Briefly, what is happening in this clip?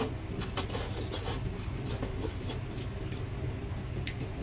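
Noodles slurped from chopsticks, with chewing and small wet mouth clicks.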